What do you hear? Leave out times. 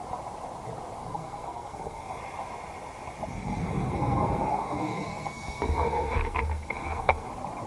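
Underwater sound of scuba divers breathing.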